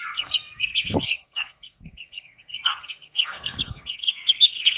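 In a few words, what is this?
duckling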